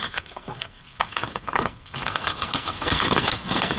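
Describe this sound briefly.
A sheet of A5 copy paper being folded by hand on a tabletop: crisp crinkling and rustling as fingers press and run along the creases.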